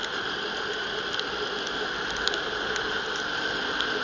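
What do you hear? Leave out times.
Steady riding noise from a 110 cc scooter moving on a wet road: wind rush and engine and tyre noise run together, with scattered sharp ticks of raindrops hitting the camera.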